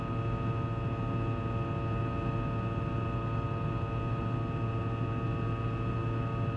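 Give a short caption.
Rolls-Royce Tay turbofan of a Fokker 100, heard from inside the cabin beside the rear-mounted engine, running steadily in flight. The sound is a constant, unchanging drone: a strong low hum with several steady whining tones above it.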